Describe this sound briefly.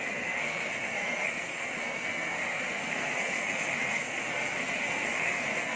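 Motorcycle engines idling in a queue at a railway level crossing, under a steady high-pitched ringing from the crossing's warning bell.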